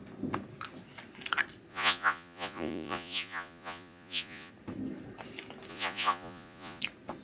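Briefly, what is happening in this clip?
Close-miked chewing and biting of Indian sweets.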